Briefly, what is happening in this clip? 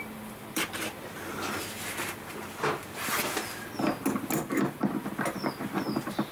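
Small steel parts clicking and scraping as a collet and its collet nut are handled and screwed onto a threaded steel collet holder.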